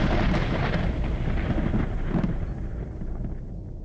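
Thunder rumbling with rain, fading steadily away, with two fainter cracks about half a second and two and a half seconds in.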